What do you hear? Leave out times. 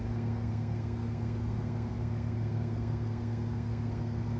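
A steady engine drone runs throughout.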